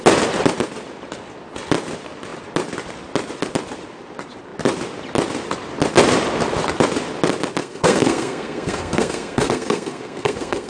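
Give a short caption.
Aerial fireworks display.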